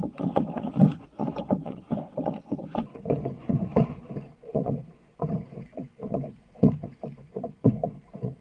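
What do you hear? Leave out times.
Sit-on-top kayak being paddled through choppy water: a constant, uneven run of splashes and knocks from the double-bladed paddle and small waves slapping the hull.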